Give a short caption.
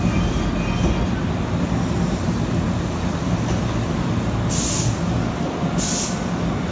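Maroon Hankyu electric commuter train moving slowly along the platform, a steady low rumble and hum.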